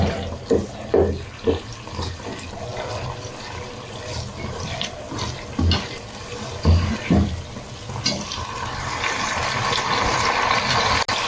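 Chicken in a thick masala bubbling and sizzling in a pot on the stove while a slotted spatula stirs it, with scattered scrapes and knocks of the spatula against the pot. The bubbling grows steadier over the last few seconds.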